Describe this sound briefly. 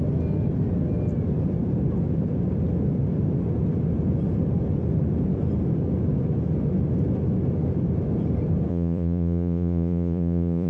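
Jet airliner cabin noise in flight: a loud, steady low drone of the engines and rushing air, heard from a window seat over the wing.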